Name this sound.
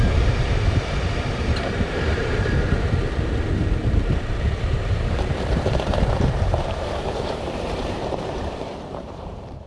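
wind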